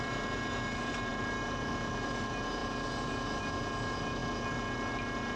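Steady engine drone at an even level, with several high whining tones held level above it.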